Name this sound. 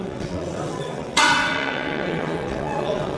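bell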